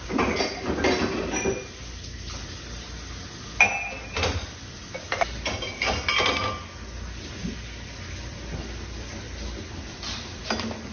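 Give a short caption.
Dishes, glassware and cutlery clinking and clattering as they are handled at a dishwasher rack, over a steady hiss.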